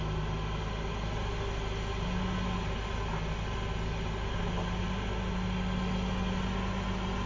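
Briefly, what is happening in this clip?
Komatsu PC2000 mining excavator's diesel engine running under a working load over a steady low rumble, its note rising and falling several times as the machine digs and swings.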